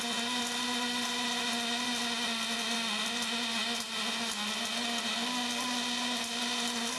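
Robotic arc welding on a steel axle tube: the welding arc burns continuously, a steady hiss with a steady hum running under it.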